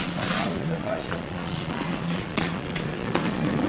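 Indoor room noise: a steady low hum with faint, indistinct voices and a few brief clicks scattered through.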